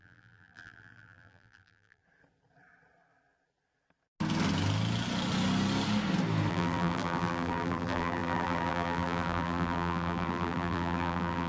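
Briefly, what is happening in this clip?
A car engine running hard and revving, its pitch rising and falling several times, over a loud rushing noise.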